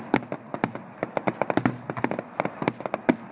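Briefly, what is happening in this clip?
Fireworks display going off in a rapid barrage.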